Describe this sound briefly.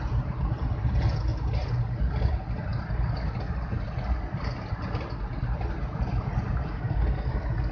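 Steady road noise inside a car driving at speed: a low engine and tyre rumble with rushing wind.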